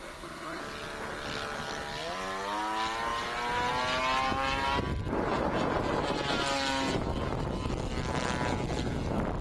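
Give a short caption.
Gas-powered radio-controlled float plane's engine and propeller buzzing in flight, the pitch repeatedly falling and rising as it flies past and changes throttle.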